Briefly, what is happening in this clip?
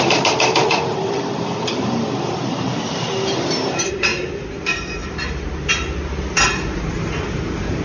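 Machine-shop noise: machinery running with a low steady hum, broken by scattered sharp metallic clinks and knocks.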